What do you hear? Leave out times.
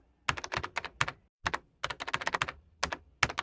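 Computer keyboard typing.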